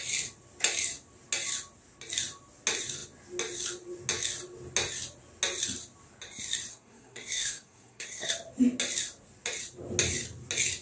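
A knife slicing through a paper-thin sheet of parotta dough and scraping the countertop beneath, in short repeated strokes about two a second.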